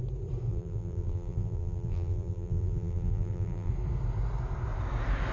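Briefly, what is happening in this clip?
Wind buffeting the microphone of an action camera on a moving bicycle, a steady low rumble with a few clicks.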